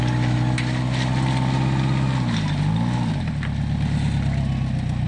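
Rock buggy's engine running hard as it crawls up a rocky ledge, with the revs wavering briefly about halfway through.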